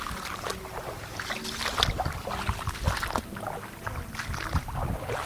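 Shallow floodwater sloshing and splashing irregularly as people wade through grass and grope in the water.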